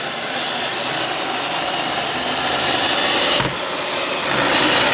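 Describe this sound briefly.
iRobot Roomba 630 robot vacuum running on carpet.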